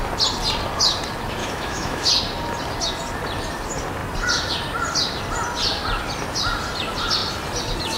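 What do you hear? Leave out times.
Park ambience with birds chirping and calling.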